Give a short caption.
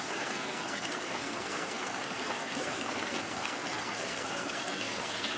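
Steady sound of running water, like a trickling stream.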